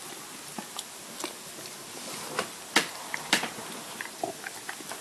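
A dog gnawing and mouthing a green rubber chew toy: irregular soft clicks and smacks of teeth and jaws, with two louder snaps about halfway through.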